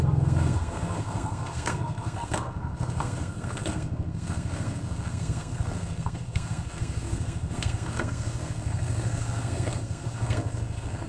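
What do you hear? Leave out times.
A small engine running steadily at a low idle.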